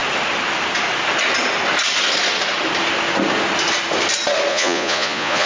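A cow stepping out of a steel cattle crush: a string of irregular knocks and metal clanks from hooves on the floor plate and the rattling frame, over a steady hiss.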